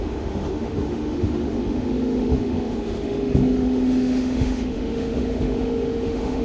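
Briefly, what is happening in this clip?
Steady mechanical hum of a running motor, holding one even pitch throughout.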